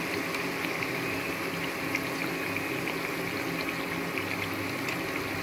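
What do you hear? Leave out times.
Lauki (bottle-gourd) puris deep-frying in hot oil in a kadai: a steady sizzle with scattered pops and crackles over a faint low hum.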